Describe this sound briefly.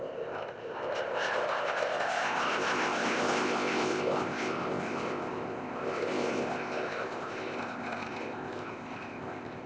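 Jet noise from an F-16 fighter's single engine during a display pass.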